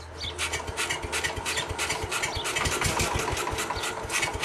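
Case 222 garden tractor's engine cranking on the starter and firing on starting fluid sprayed into the carburettor. The firing starts sparse and becomes quicker and steadier about two seconds in.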